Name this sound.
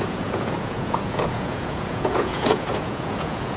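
beehive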